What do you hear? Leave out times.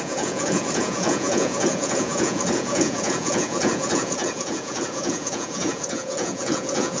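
High-speed shuttleless rapier loom weaving cotton grey cloth on a dobby, running steadily with a fast, continuous mechanical clatter.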